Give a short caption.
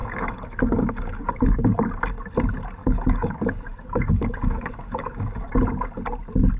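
Choppy lake water slapping and splashing against a kayak's hull, a dense, irregular run of splashes with no steady rhythm.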